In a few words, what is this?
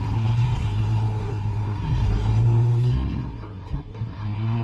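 dump truck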